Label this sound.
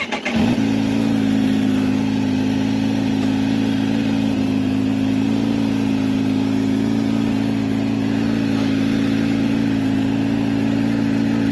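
motorcycle engine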